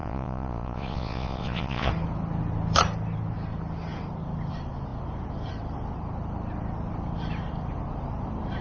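Steady wind buffeting a head-mounted camera microphone, with a soft click about one and a half seconds in and a sharp, louder click a second later.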